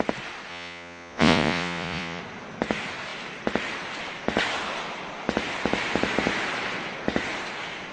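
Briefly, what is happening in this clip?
Gunfire in a firefight.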